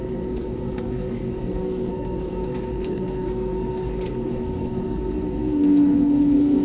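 Steady cabin hum inside an airliner on the ground before takeoff, engines and air system running with a low rumble and a few constant tones. About five and a half seconds in, a louder low steady tone swells in.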